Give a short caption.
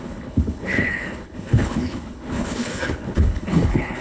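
Cardboard box and a stretch-wrapped package rubbing and scraping together as a heavy, tightly fitting unit is worked out of the box, with irregular rustles and knocks.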